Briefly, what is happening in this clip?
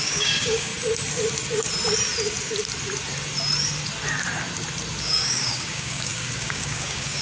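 Birds calling outdoors.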